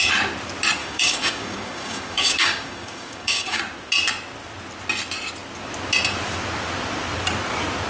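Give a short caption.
Spoon stirring vegetables in a pressure cooker pot, clinking and scraping against the pot's side in a dozen or so sharp clatters, over a steady hiss.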